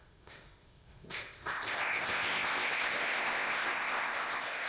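Audience applauding: a few scattered first claps, then full applause breaks out about one and a half seconds in and carries on loud and steady.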